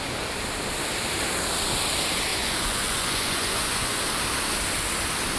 初英親水生態公園, Ji'an Township - Various water sounds
Walking in the park, Various water sounds, Waterwheel, Cicadas sound